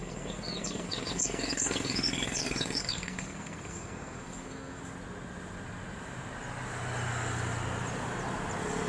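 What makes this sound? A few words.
white-eye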